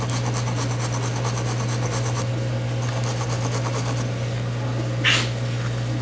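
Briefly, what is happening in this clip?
A small brush scrubbing the connector area of a phone display panel with isopropyl alcohol: a fast, steady, scratchy rubbing over a constant low hum.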